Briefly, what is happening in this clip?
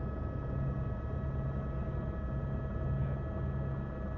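Helicopter noise heard from inside the cabin: a steady low rotor drone with a constant high engine whine over it.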